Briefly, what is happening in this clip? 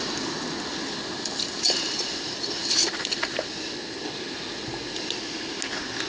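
A metal kick scooter, just hauled out of the water, being handled on concrete: a scattering of short, sharp clinks and knocks.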